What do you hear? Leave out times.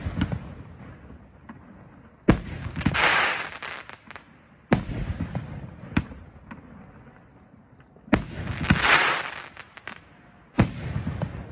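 Firework cake firing.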